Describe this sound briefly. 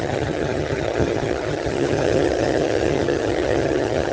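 Steady wind and sea noise.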